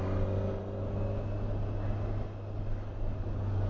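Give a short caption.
Kawasaki Ninja 1000SX's inline-four engine heard from the rider's position.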